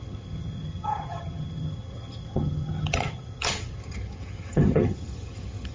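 A few sharp clicks and knocks over a low steady hum, the loudest a quick double knock about five seconds in.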